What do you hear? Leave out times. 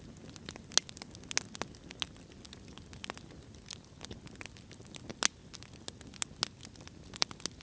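Wood campfire crackling, with frequent sharp, irregular pops and snaps over a faint hiss of burning logs.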